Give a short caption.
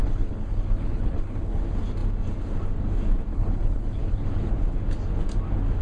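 Steady low rumble and hum inside a cable car gondola cabin as it runs down along the cable.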